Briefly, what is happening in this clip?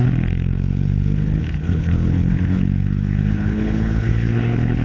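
Rally car engine heard from inside the cockpit, revving hard through the gears.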